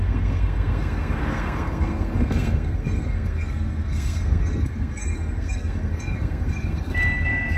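EMD GP40-2 diesel locomotive rumbling as it approaches slowly. Near the end its Nathan RS-3L three-chime air horn starts sounding a steady chord.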